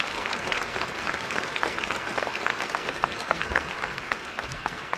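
Theatre audience applauding: many hands clapping in a steady patter that thins a little toward the end.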